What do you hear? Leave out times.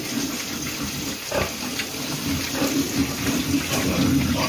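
Two-month-old fattener pigs eating wet feed from a trough: steady wet slurping and chomping.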